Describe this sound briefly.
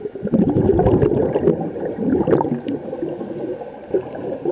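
Scuba diver's exhaled bubbles bursting from the regulator, heard underwater as gurgling, crackling bubbling.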